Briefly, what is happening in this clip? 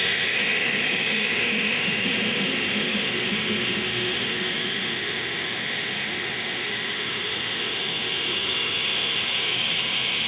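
N scale model passenger train rolling along the track close by.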